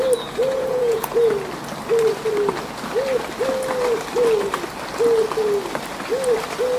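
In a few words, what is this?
dove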